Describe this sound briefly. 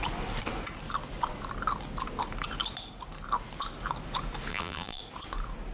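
Bubblegum chewed and cracked close to the microphone, with many sharp snaps throughout. Underneath is the scratch and rustle of fingers and a comb working through oiled hair and scalp.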